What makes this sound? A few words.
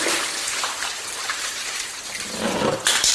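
water pouring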